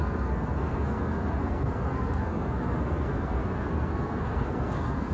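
Steady low rumble of airliner cabin noise.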